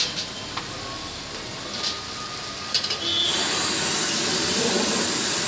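Steady hiss of a gas burner with a few sharp metal clinks from a pan and utensils. About three seconds in, a sudden loud sizzling rush as the pan of tarka dal flares up in flames, running on steadily.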